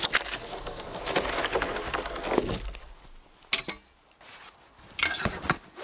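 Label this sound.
wooden logs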